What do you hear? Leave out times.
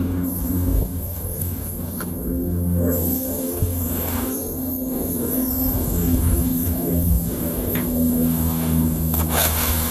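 A steady low drone of held tones that shift pitch now and then.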